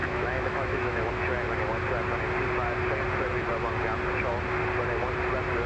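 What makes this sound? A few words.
aircraft radio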